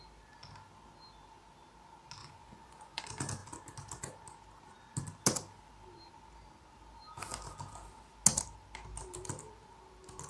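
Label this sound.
keyboard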